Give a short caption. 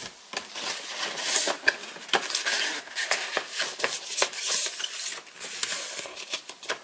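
Paper and cardboard packaging rustling and crinkling as it is handled during an unboxing, with many small irregular crackles.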